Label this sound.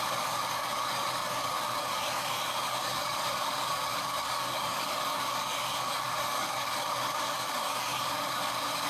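heat gun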